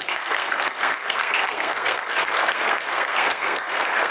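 A roomful of people applauding, a crowd of audience and panelists clapping together, loud and steady.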